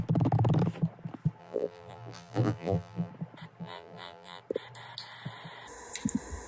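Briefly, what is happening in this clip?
Scattered light taps and clicks of a laptop keyboard and trackpad as card details are typed in.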